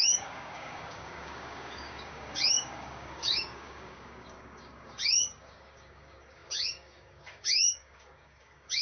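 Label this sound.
finch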